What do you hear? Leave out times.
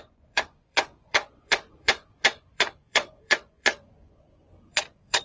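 Sharp metal-on-metal hammer blows on the gears and shafts of a John Deere 5310 tractor's gearbox, as parts are knocked into place during reassembly.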